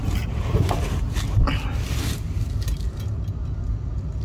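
Light metal clatter and scraping as a steel tape measure is handled against an aluminium swivel seat post, with two sharp knocks about a second and one and a half seconds in, the second the louder. A steady low rumble runs underneath.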